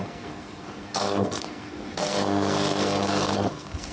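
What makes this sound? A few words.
electric arc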